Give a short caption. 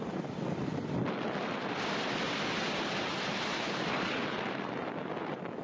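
Wind rushing over a smartphone microphone carried on a moped moving at about 40 mph.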